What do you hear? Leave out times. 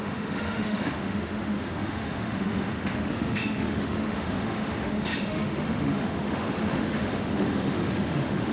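Long freight train of covered hopper cars rolling past: a steady rumble of steel wheels on the rails, broken by a few sharp, irregular clicks from the wheels.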